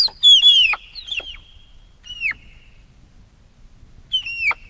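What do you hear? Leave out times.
Dybowski's sika deer hinds calling.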